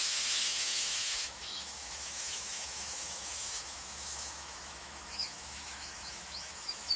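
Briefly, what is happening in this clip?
Small cage birds chirping.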